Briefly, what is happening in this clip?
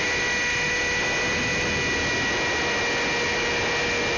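CopterX 500 electric RC helicopter flying.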